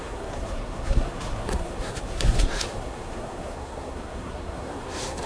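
Footsteps crunching through dry fallen leaves, ending about two and a half seconds in with a heavier thud and rustle as a man drops to his knees in the leaf litter.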